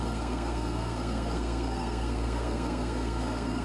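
Steady low hum with an even hiss: the background noise of the room, with no separate sounds in it.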